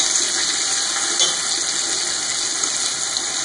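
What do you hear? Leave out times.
Floured squid rings deep-frying in hot oil in a stainless-steel pan.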